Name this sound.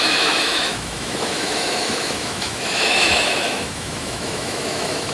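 breathing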